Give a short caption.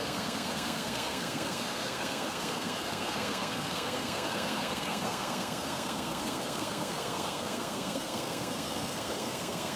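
Muddy floodwater rushing down a wadi in spate after heavy rain.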